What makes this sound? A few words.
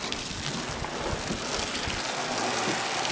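hose spray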